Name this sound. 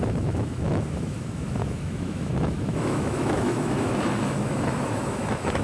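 wind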